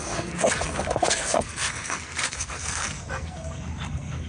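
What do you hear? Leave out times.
Rottweiler whining in short, quick pitched calls that come in two runs.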